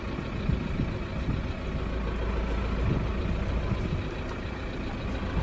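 Car running along a lane: steady engine and tyre noise with a low rumble, heard from inside the car.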